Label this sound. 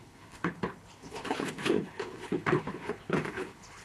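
soil handling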